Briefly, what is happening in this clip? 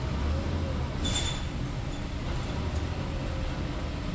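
Inside a 2008 New Flyer D40LFR city bus under way: the Cummins ISL diesel runs with a steady low drone.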